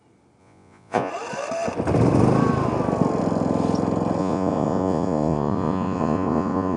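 Predator 5000 inverter generator engine starting: a sudden crank about a second in, then it catches and settles into a steady run.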